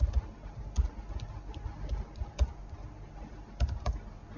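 Typing on a computer keyboard: irregular, fairly quiet key clicks in quick runs, with two last keystrokes about three and a half seconds in.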